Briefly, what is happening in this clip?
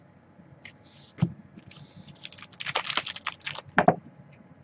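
Foil trading-card pack being torn open and crinkled by hand, with scattered light clicks of card handling.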